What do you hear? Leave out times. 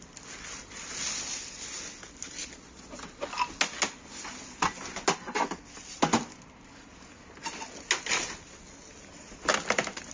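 Hands rummaging through rubbish in a dumpster: plastic bags and wrapping rustling and crinkling, with irregular knocks and clatters as hard plastic items are shifted about.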